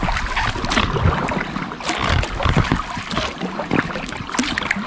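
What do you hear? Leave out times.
Kayak paddle strokes in calm water.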